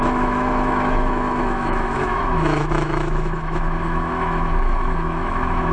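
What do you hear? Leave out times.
Polaris RZR side-by-side's engine running under way, heard from the cab, its note dipping and rising a few times as the throttle changes.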